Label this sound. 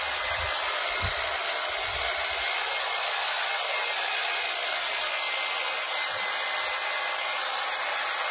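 hedge trimmer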